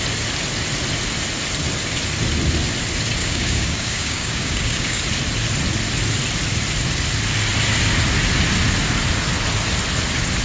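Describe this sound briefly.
Heavy thunderstorm rain pouring steadily onto pavement and grass.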